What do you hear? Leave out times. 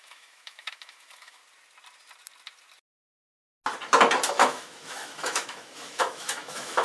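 Handling noise: a few faint ticks, a moment of dead silence.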